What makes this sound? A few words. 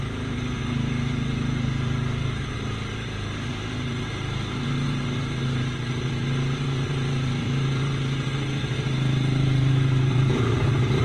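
ATV engine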